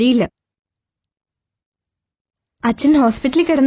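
A woman speaking, breaking off about half a second in, then a gap of near silence with only a very faint high chirp pulsing evenly about three times a second, before a woman's speech resumes near the end.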